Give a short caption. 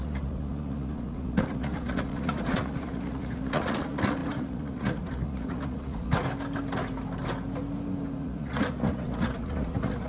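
JCB backhoe loader's diesel engine running steadily, its pitch wavering slightly as the backhoe arm works. Repeated knocks and clanks of the steel bucket on river rocks and gravel.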